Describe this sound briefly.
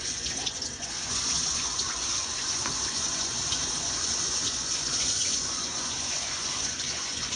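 Handheld shower sprayer running steadily, its water spraying onto a wet cat's coat and into a bathtub: an even, unbroken hiss.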